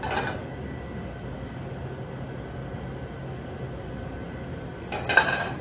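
Steady kitchen background hum, with brief clatters of metal tongs against a sauté pan as pasta is tossed, one just after the start and a louder one about five seconds in.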